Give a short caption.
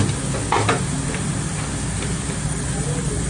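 Chopped onion, garlic, carrot, capsicum and green beans sizzling steadily in hot vegetable oil in a frying pan, just after the vegetables and salt went in. A few faint clicks break through the sizzle.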